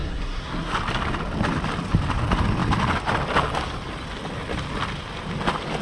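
Riding noise from a bicycle on a city street: wind on the microphone and rolling road noise, with scattered short rattles and clicks.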